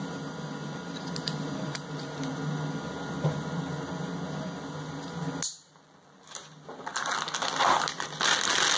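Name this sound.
packaging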